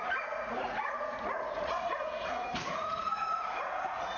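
Many flyball dogs barking and yipping at once: a dense, overlapping din of short barks with no break.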